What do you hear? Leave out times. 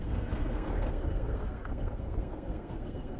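Electric mountain bike riding down a dirt singletrack: tyres rumbling over the dirt, with the bike rattling and clattering over the bumps.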